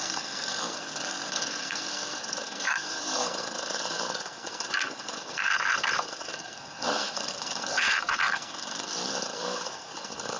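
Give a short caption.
Enduro dirt bike engine running and revving up and down over a rough trail, with repeated sharp knocks and clatters from rocks and branches hitting the bike.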